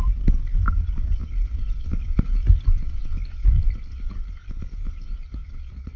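Pool water sloshing and lapping against a camera held at the surface, with many small drip-like pops and clicks over a muffled low rumble, the whole fading away toward the end.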